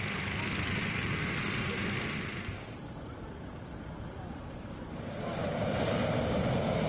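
Hot-air balloon propane burners firing with a steady roar: one blast lasting about three seconds, then a quieter gap, then a second, deeper blast starting about five and a half seconds in.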